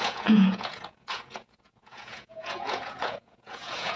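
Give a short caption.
Packaging being torn open and rustled by hand, in several short scratchy bursts.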